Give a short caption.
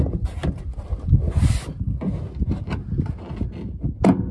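A plastic van interior trim panel being handled and pushed into place against the metal body: scattered clicks, taps and knocks of plastic, with quiet talk between two people.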